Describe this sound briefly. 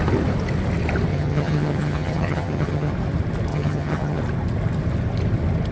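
Steady low drone of a river boat's engine, with water washing at the bank.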